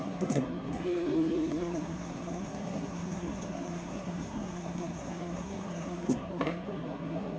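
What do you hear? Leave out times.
Fidget spinner being flicked and spun by hand on a wooden table.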